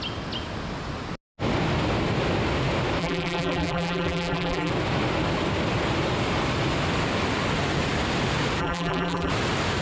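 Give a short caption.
Steady rushing water, with a rapid, evenly repeated high-pitched chirping call over it for most of the first two-thirds.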